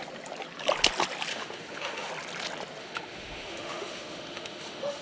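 Shallow water splashing and sloshing as a person wades and reaches into it at a rocky edge, with a cluster of sharper splashes about a second in.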